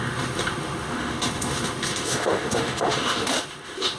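Cardboard box being pulled and torn open by hand: irregular scraping and rustling with several short sharp crackles, most of them in the second half.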